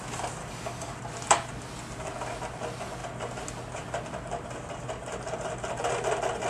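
Toy foam-dart blaster firing: a steady mechanical rattle, with one sharp click about a second in, played back through computer speakers.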